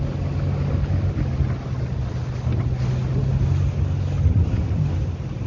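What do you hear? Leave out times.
Rigid inflatable boat's engine running under way, a steady hum, with wind buffeting the microphone and water rushing past the hull.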